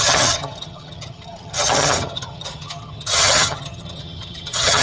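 Manual chain hoist being hauled by hand to lift a log: the metal chain rattles and clinks through the hoist in a burst with each pull, four pulls about every one and a half seconds.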